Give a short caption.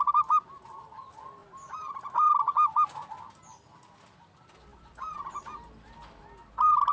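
Zebra dove (perkutut) cooing.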